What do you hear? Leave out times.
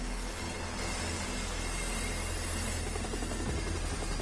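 Light helicopter landing, its rotor and engine running loudly and steadily with a low, even beat of the blades.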